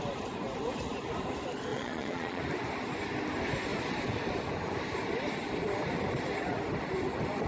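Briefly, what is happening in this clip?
Busy city-square ambience: a steady wash of road traffic mixed with the chatter of crowds, with no single sound standing out.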